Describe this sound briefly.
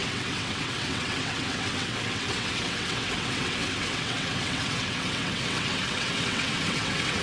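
N-scale model trains running through the staging yard and helix.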